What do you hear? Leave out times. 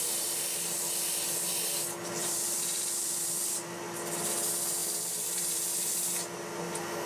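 Sandpaper hissing against walnut spinning on a wood lathe, in long passes broken by brief pauses, over the steady hum of the lathe motor.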